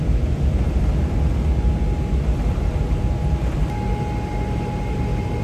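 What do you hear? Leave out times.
Cabin noise of a Boeing 777-300ER airliner.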